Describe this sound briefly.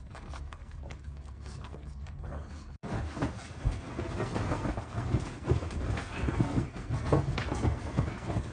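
Pugs licking food off a metal spoon, with quick wet licks and smacks.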